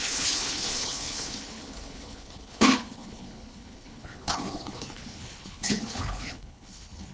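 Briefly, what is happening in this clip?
Metal spatula scraping and stirring chunks of elephant foot yam, potato and rohu fish frying in sizzling oil in an aluminium karahi.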